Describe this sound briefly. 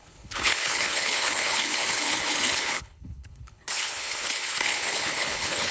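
Small cordless electric chainsaw (GardenJoy 4-inch one-handed mini chainsaw) cutting into a roughly 3.5-inch conifer trunk in two runs, each starting and stopping abruptly, with a short pause between them. The saw sometimes gets caught in wood more than 3 inches thick.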